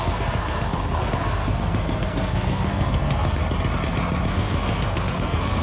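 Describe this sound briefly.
Steady engine drone of fire apparatus running to pump water, under the continuous hiss of hose streams and steam on the burning truck.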